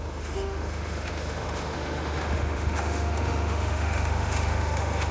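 Mercedes-Benz C220d's four-cylinder diesel engine idling steadily with a low hum, which grows a little stronger about two seconds in, and a few light ticks.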